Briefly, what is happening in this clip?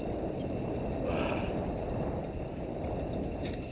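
Steady low rumble of wind and water at sea around a small fishing boat.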